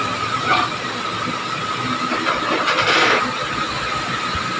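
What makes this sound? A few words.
room noise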